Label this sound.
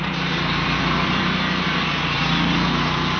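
sawmill engine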